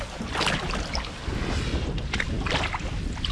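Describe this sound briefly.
Wind rumbling on the microphone and water sloshing around a small boat.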